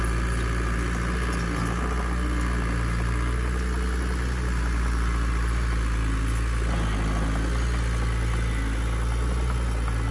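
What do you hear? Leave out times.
Heavy earthmoving machine's diesel engine running steadily under work.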